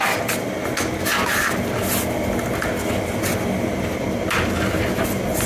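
A table knife cutting strands of fresh pasta on a parchment-lined metal baking sheet: faint, scattered clicks and light scrapes, about one a second.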